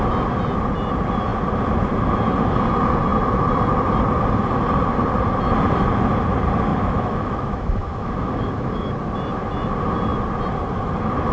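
Steady rush of wind over the microphone in paraglider flight, with short high beeps from a flight variometer, a run of them at the start and another about three quarters of the way through.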